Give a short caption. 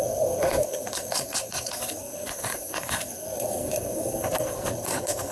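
Metal spatula scraping and scooping makeup out of the plastic pans of a makeup palette.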